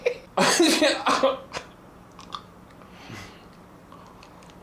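A man's burst of laughter, a few quick breathy pulses about a second long, followed by quiet with a few faint small clicks.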